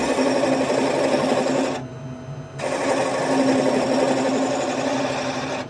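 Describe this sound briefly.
Wood lathe running with a turning tool cutting a spinning wooden spindle: a steady hiss and rattle of shavings being cut over the lathe's hum.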